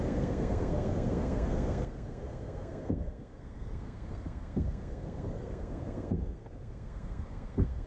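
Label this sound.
wind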